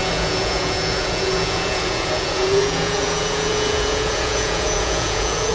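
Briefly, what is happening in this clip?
Pouch packing machine running: a steady mechanical hum with a thin high whine, wavering slightly.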